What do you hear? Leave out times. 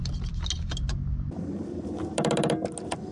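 Work noise while a small battery cutoff switch is fixed to a wooden block.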